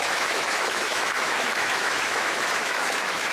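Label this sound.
audience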